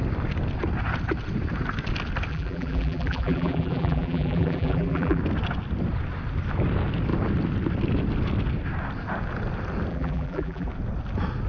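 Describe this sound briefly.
Mountain bike riding a dirt trail strewn with dry leaves: wind rumbling on the camera microphone over the tyre noise, with frequent short clicks and rattles from the bike.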